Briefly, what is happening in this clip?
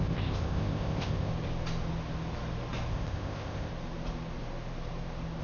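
Steady low machine hum.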